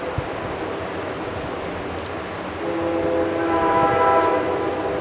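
Distant train horn sounding a chord of several steady tones for about two and a half seconds, starting about two and a half seconds in, over a steady rushing background noise.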